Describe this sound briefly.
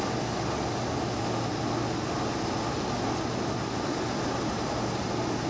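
Polypropylene staple fiber production line running: a steady machinery drone with a strong low hum and some fainter steady tones, unbroken throughout.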